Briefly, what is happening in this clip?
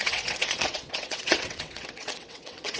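Foil trading-card pack wrapper crinkling and crackling as it is handled and opened.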